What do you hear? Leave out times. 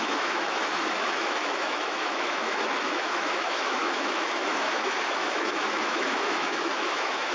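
Steady, even rushing noise with no distinct events, like running water or an outdoor ambience bed.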